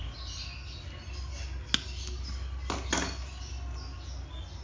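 Diagonal cutters snipping the lead of a blender's blown fuse, a single sharp click about two seconds in, with small handling clicks and rustles of wire around it over a steady low hum.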